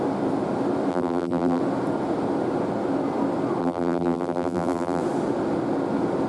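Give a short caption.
E7 series Shinkansen train standing at the platform, giving a steady, unbroken drone with a low hum from its onboard equipment.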